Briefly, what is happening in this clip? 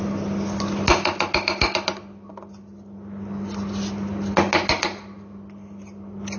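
Plastic bottle of baking soda shaken and tapped over a steel mixing bowl to sprinkle in a pinch.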